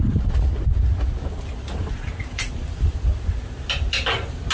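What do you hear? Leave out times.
Air impact wrench running in short bursts, driving bolts on the truck's front bumper brackets.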